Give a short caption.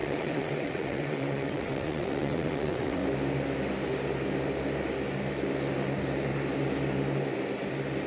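Saab 340 turboprop's General Electric CT7 engines running on the ground during an engine test: a steady propeller drone with a thin high whine above it, holding even throughout.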